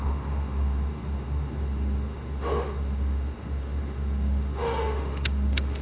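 Steady low rumble with two short, gasping breaths, about two and four and a half seconds in, then a quick run of about five sharp clicks near the end.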